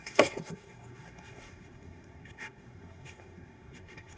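A single tap about half a second in as the plastic protractor is moved, then a pencil writing faintly on paper.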